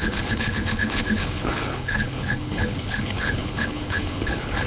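Small wire brush scratched repeatedly across a fly's dubbing collar, teasing out the fibres. A quick run of strokes, then a steadier run at about three strokes a second.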